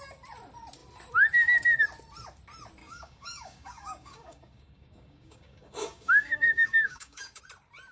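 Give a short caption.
German Shorthaired Pointer puppies whining and yelping.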